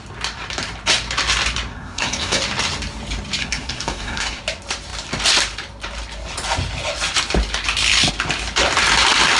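Kraft paper and cardboard packaging being opened: short scratches and rustles as the tape on a small cardboard box is worked open with a pen-like tool, then denser paper crinkling near the end as a kraft paper bag is handled.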